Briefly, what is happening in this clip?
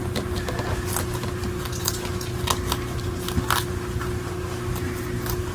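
Holland lop rabbit chewing leafy greens: quick, crisp crunching bites at irregular intervals.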